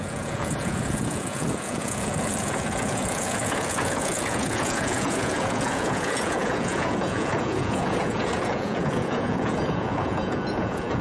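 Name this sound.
train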